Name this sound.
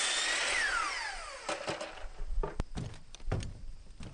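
power saw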